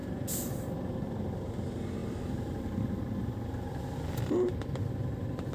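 Steady low rumble of a car's cabin while driving. About half a second in there is a short hiss, and at about four and a half seconds a single short, pitched vocal sound.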